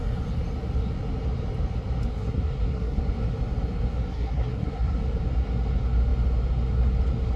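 Low rumble of a vehicle rolling slowly along a gravel road, with engine and tyre noise; it grows louder about halfway through.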